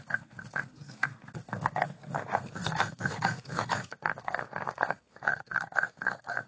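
Stone roller grinding ginger, garlic, green chilli and cumin into a wet paste on a flat stone slab (sil-batta): rhythmic back-and-forth grating strokes, several a second, quickening in the last couple of seconds.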